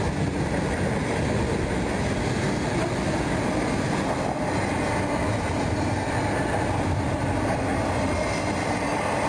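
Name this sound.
freight train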